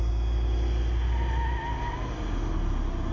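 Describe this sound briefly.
Audi Coupé engines revving hard as the cars are driven round a track, with tyres squealing.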